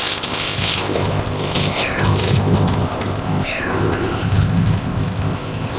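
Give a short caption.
A stray cat meowing several times, each meow short and falling in pitch.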